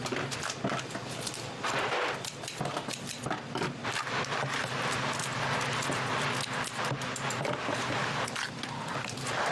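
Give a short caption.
Crabs being handled and cut with scissors over plastic tubs: irregular clicks, snips and scrapes of shell, blade and plastic, with a steady low hum underneath.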